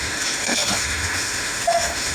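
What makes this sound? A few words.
wok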